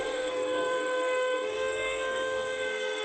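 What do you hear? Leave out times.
Rebir electric hand planer, mounted upside down as a benchtop jointer, running at a steady whine while a wooden board is pushed across its cutter head, shaving its edge.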